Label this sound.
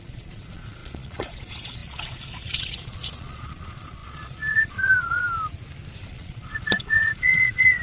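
whistling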